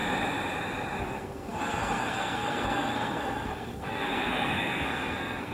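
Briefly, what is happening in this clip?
Slow, deep yoga breathing through the nose while holding a stretch.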